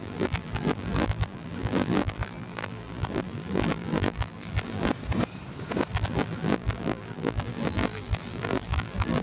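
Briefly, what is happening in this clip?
Fireworks display played backwards: a dense barrage of aerial shell bursts and crackle heard in reverse over a low rumble. Whistling tones rise in pitch again and again through it.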